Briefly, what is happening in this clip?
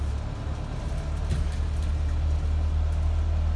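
Wright StreetDeck double-decker bus's engine heard from inside on the upper deck: a loud low drone with road rumble, rising and falling in steps several times as the bus accelerates and changes gear under hard throttle.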